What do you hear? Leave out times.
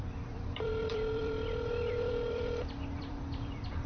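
Telephone ringback tone of an outgoing call ringing unanswered.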